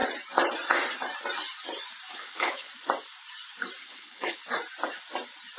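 A metal ladle scraping and clinking against a kadhai as chopped vegetables are stirred while they fry: about fifteen short, irregular strokes over a steady sizzle.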